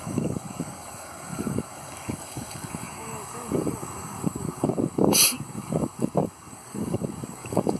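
Indistinct, muffled talk in irregular bursts, with one sharp click about five seconds in. No motor is running.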